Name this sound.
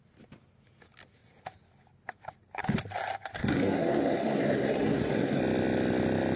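chainsaw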